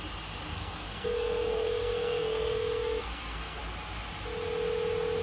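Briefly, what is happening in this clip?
Telephone ringback tone heard through a handset.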